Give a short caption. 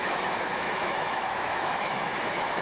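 A run of Irish Rail GM diesel locomotives passing at speed, one after another: a low, steady engine drone with the wheels running over the rails.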